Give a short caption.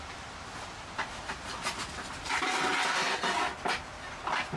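Clatter of tools being handled: scattered knocks.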